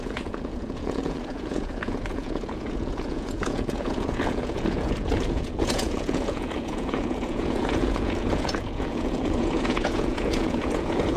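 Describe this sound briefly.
Mountain bike descending a stony gravel track: tyres rolling and crunching over loose stones, with frequent sharp rattles and clicks from the bike.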